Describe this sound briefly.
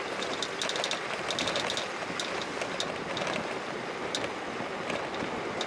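Steady rain, with many short sharp clicks of drops striking a hard surface, some coming in quick clusters.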